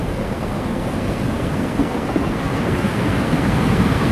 南田海岸親水公園, 達仁鄉 - Sound of the waves
Sound of the waves, Rolling stones
Zoom H2n MS+XY
Daren Township, 台26線